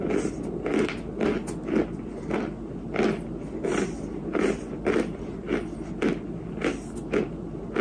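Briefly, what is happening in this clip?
A person biting and chewing dry chunks of white edible clay.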